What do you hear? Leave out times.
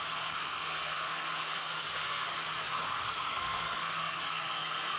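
Electric angle grinder running steadily with its abrasive disc held against the steel blade of a knife, grinding off rust and metal in an even hiss.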